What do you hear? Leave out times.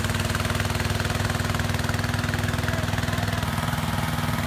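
Gasoline-engine balloon inflator fan blowing cold air into a hot-air balloon envelope.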